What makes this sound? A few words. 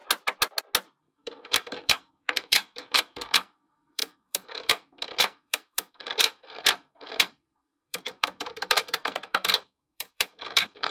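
magnetic balls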